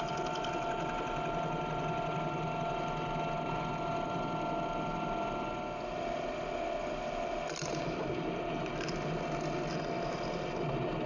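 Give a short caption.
Benchtop drill press running with a steady motor whine while a cobalt bit drills through a small, hard fitting held in locking pliers.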